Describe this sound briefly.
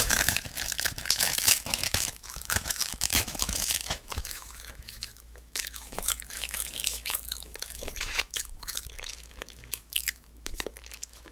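Crisp bites and crunchy chewing of edible coloured paper, a thin wafer-paper sheet lightly toasted in a frying pan, which makes it crunch. The bites and chews come in repeated clusters, picked up close to the microphones.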